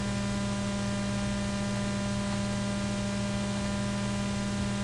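Steady electrical mains hum with a buzz of many higher tones above it and a faint even hiss, unchanging throughout.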